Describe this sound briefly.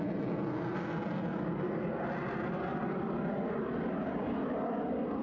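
F-22 Raptor's twin Pratt & Whitney F119 turbofan engines in a flyby: a loud, steady jet roar with faint tones drifting slowly in pitch.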